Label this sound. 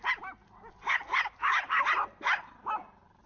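dog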